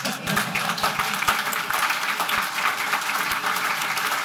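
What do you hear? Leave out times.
Audience applauding.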